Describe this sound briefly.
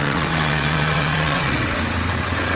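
An ATV engine running, its pitch stepping up and down a few times.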